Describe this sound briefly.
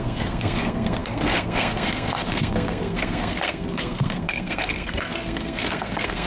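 Cardboard product box being opened and emptied by hand: scraping of the cardboard flaps and rustling of plastic packaging, with many small irregular clicks and taps.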